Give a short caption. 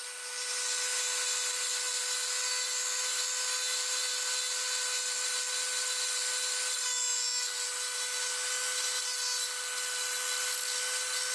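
Dremel rotary tool with a small diamond bit running at a steady high speed, grinding into a broken titanium-nitride drill bit stuck in a broken bolt in a transfer case output shaft: a steady high whine over a grinding hiss.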